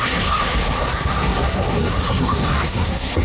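Wind buffeting the microphone in a steady low rumble, with faint distant voices of people on a beach.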